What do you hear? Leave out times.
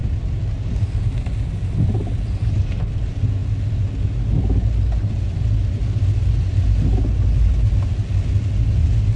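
Inside a car driving in rain.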